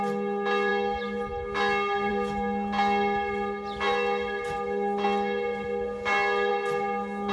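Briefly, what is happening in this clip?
A church bell ringing, struck over and over at a steady even pace, its tone humming on between strikes.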